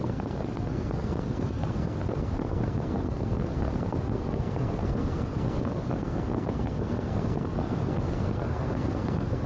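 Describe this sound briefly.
Steady low wind rumble buffeting the microphone of a camera mounted on the outside of a moving car, with road noise underneath.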